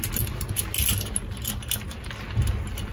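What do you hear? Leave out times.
Irregular small metallic clicks and taps from an old padlock's internal parts and steel case being handled and fitted back together.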